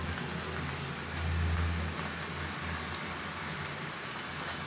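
Steady sizzle of ridge gourd pieces and soaked Bengal gram (chana) dal cooking in oil in a pan. A low rumble swells briefly about one and a half seconds in.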